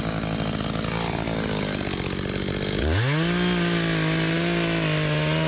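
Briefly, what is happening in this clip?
Two-stroke chainsaw cutting into the base of a larch trunk. It idles.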